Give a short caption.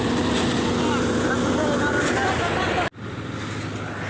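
Paddy threshing machine running: a loud, steady mechanical drone with a constant hum.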